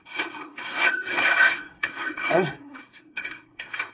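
A utensil rubbing and scraping fat over the inside of an unglazed clay sač lid, in a run of uneven strokes: the porous clay being greased so it soaks up fat before its first use.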